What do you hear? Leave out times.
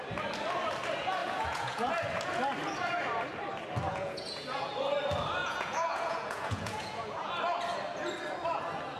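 A basketball bouncing on a hardwood gym floor during live play, amid indistinct shouting and chatter from players and spectators.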